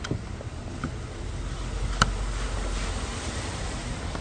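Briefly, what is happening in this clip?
Small sharp plastic clicks and handling rustle as the door latch cables are fitted onto the inner door handle mechanism.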